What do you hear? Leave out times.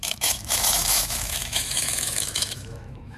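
Small tumbled stones, glass gems and shells clattering and rattling against each other as a hand and a little wicker scoop stir through a bowl of them, in several dense runs with short breaks.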